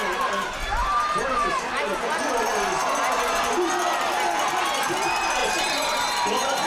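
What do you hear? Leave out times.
Crowd of spectators cheering and shouting, many voices overlapping.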